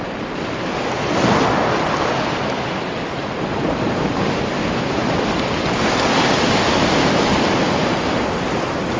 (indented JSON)
{
  "title": "Jiayo, Koto island - sound of the waves",
  "date": "2014-10-28 20:49:00",
  "description": "At the beach, sound of the waves\nZoom H2n MS +XY",
  "latitude": "22.06",
  "longitude": "121.51",
  "altitude": "6",
  "timezone": "Asia/Taipei"
}